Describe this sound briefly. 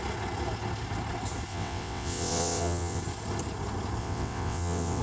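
Semi truck's diesel engine idling steadily.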